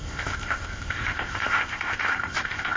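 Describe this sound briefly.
A gill net being hauled aboard a small boat.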